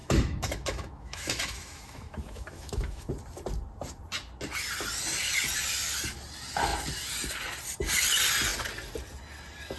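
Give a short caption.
Losi Micro-B electric RC buggy driven in short bursts on a dew-wet wooden deck, its motor whirring and tyres scrubbing and squealing, with several sharp knocks, often in pairs, as it hits and crashes into things.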